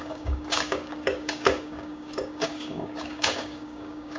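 Light plastic clicks and knocks as a Roomba i7 cleaning head module is handled and pressed into its bay in the robot's underside: a scattered series of short taps, one a little louder about three and a half seconds in, over a faint steady hum.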